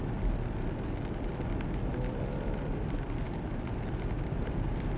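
Steady road noise inside a Land Rover's cabin while it is driven at speed: the engine and the tyres running on wet tarmac, heard as a continuous low rumble.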